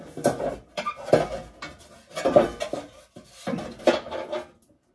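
Metal parts clinking and clattering in irregular bursts, about one a second, as they are handled and fitted together.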